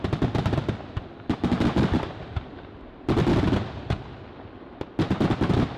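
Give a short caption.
Fireworks display by Senatore Fireworks.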